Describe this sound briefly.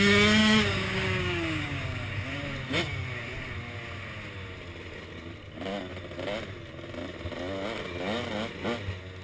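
KTM SX 105 two-stroke dirt bike engine revving up and down as it is ridden hard around a motocross track.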